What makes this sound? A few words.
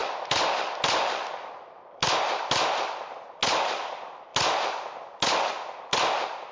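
pistol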